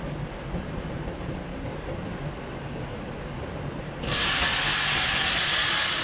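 Steady hum of flour-mill machinery, then, about two-thirds of the way through, a handheld electric bag-closing sewing machine runs for about two seconds, stitching shut the top of a filled flour sack.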